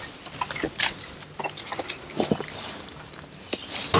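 Leafy broken tree branches rustling, with scattered light cracks and snaps of twigs, as a long-handled yard tool pushes and pulls at them. Near the end a louder steady low hum sets in suddenly.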